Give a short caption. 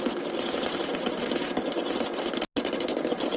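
Hand wire whisk stirring thick pandan sponge-cake batter in a stainless steel bowl: a quick, uneven run of light clicks and scrapes as the wires strike the bowl, working freshly sifted flour into the batter.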